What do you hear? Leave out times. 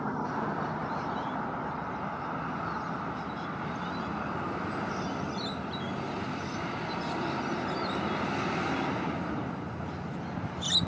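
Road traffic: cars and trucks driving past, with no siren.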